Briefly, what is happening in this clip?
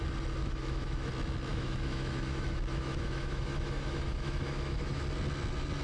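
Scooter engine running steadily while riding at road speed, with a steady whine, under heavy wind noise on the microphone.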